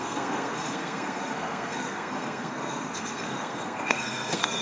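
Steady outdoor city noise, with a sharp tap about four seconds in followed by a brief high squeal.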